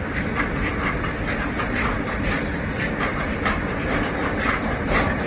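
Loaded coal freight train of BOXNHL open wagons rolling steadily past: a continuous rumble of steel wheels on rail, with a fast, irregular run of clicks as the wheelsets cross rail joints.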